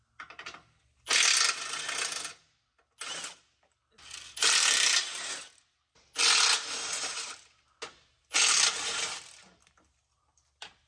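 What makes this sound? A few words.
impact gun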